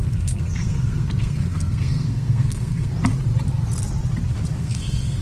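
Outdoor ambience: a steady low rumble with scattered small clicks and brief high chirps.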